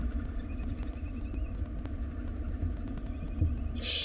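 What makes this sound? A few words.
barn owl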